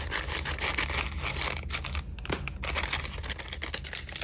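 Paper pocket being opened by hand: crinkling and rustling paper with a quick run of small crackles.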